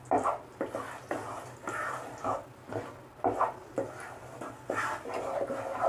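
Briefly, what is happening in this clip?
Wooden spatula stirring thick tomato gravy with green peas in a nonstick pot: irregular scrapes and knocks against the pan, over a low steady hum.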